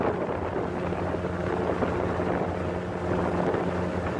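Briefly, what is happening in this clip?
Motorboat engine running steadily under way, with wind buffeting the microphone.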